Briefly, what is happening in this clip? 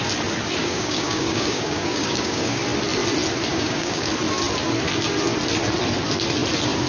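Heavy rain pouring onto a tiled balcony floor and splashing into puddles.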